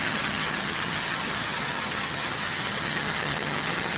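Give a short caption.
Steady heavy rain hissing.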